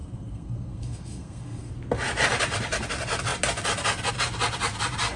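Wooden pizza peel scraping and rasping against the baking steel and wire rack of a home oven as the pizza is jiggled off onto the steel, starting about one and a half seconds in as a rapid run of rough strokes.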